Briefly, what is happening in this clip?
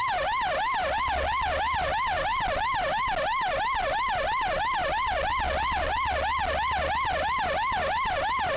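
Ambulance siren, very loud.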